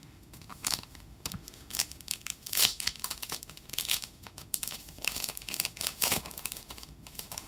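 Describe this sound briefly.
A trading-card pack's wrapper being torn open and crinkled.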